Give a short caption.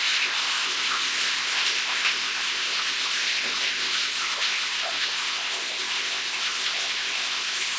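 Steady water sound: an even hiss that does not change.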